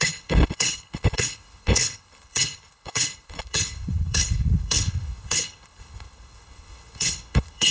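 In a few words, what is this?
hammer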